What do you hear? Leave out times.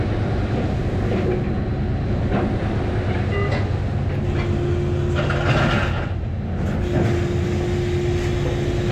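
A crab boat's engine and deck hydraulics running with a steady low drone, with scattered knocks of gear on deck.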